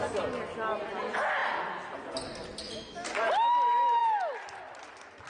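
Basketball game in a gymnasium: spectators talking and a ball bouncing on the hardwood, then a loud, held high-pitched call lasting about a second, about halfway through.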